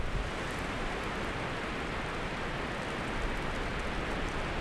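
Strong, gusty typhoon-driven wind rushing steadily through mountain shrubs and grass, with some low buffeting on the microphone at the start.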